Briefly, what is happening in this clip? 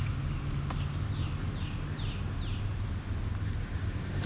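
Car driving slowly on wet pavement, heard from a roof-mounted camera: a steady low engine and road hum with tyre noise and wind on the microphone.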